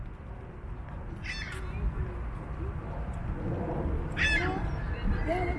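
Two short, harsh bird calls about three seconds apart, the second louder, over a steady low outdoor rumble.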